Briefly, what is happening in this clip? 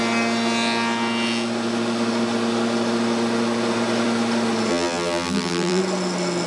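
Small spindle moulder (wood shaper) running with a steady hum.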